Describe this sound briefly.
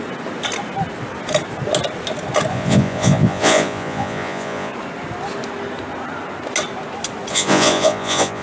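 Wrench and pliers clicking and clinking against a brass ball-valve fitting as it is turned and tightened onto a threaded pipe joint, in scattered sharp metallic clicks with handling knocks between them.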